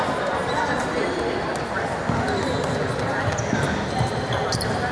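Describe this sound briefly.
Basketball bouncing on a hardwood gym floor, with voices calling out and echoing in the large hall.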